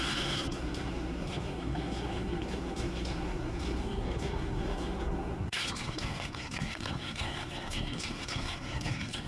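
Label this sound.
robot motor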